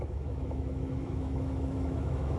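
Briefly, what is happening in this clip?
D19E diesel-electric locomotive approaching, its engine giving a low rumble with a steady hum on top, both growing steadily louder.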